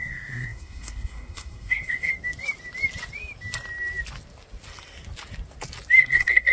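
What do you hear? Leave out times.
A person whistling a tune in four short phrases, each a quick run of wavering notes that settles on a held note, over a low rumble.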